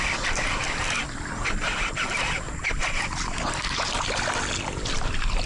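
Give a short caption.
A hooked snakehead being reeled in on a baitcasting reel and landed: irregular splashing and rustling through weedy shallows and brush, with a steady rumble of wind on the microphone.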